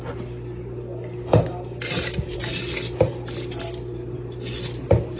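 Soaked, drained rice tipped from a bowl into a plastic blender jar: the wet grains slide and patter into the jar in a few runs, with three sharp knocks of the bowl against the jar.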